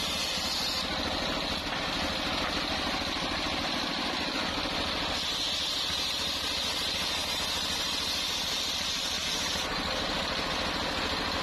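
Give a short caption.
Stationary diesel engine running steadily, belt-driving a circular saw blade that rips coconut palm wood.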